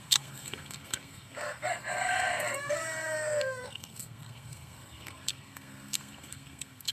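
A rooster crows once, about one and a half seconds in: one drawn-out call lasting about two and a half seconds that drops in pitch at the end. A few sharp clicks and taps sit around it, the loudest just under half a second in.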